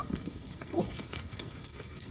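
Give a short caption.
Puppy play-wrestling with a cat.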